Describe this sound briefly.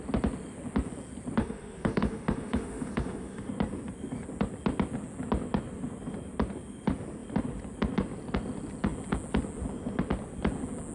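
Fireworks display.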